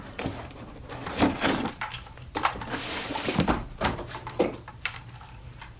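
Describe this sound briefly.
A blade slitting packing tape on a cardboard box, with irregular scrapes, rustles and knocks as the box is handled and its flaps worked open. A faint steady low hum runs underneath.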